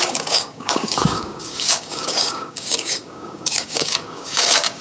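Steel pointing trowel scraping bastard mortar off a flat metal board and pressing it into a brick joint, in several short, gritty scrapes.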